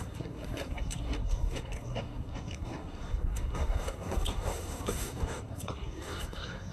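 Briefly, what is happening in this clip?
Close-miked chewing of a bite of patty melt and pickle: wet mouth clicks and crunches come irregularly.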